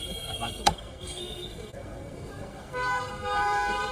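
A car horn honking twice near the end, a steady multi-tone blast. About a second in there is one sharp click.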